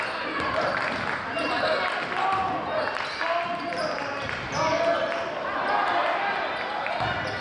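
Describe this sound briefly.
Live gym sound of a basketball game: a basketball bouncing on the hardwood court under a steady babble of crowd voices and shouts.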